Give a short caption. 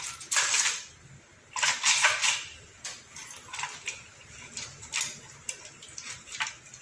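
Wet gonggong conch shells clattering and grinding against each other inside a mesh net bag as a hand rummages through them.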